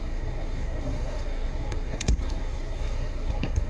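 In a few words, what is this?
screwdriver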